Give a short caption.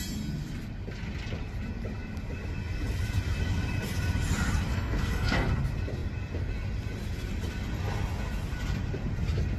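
Freight train hopper cars rolling past at the crossing.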